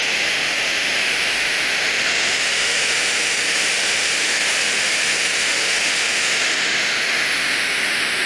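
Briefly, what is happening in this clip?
Ground firework fountain burning, a steady hissing rush of sparks that does not let up.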